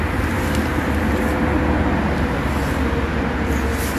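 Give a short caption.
Steady road traffic noise from a busy main road: a dense, continuous rush of tyres and engines.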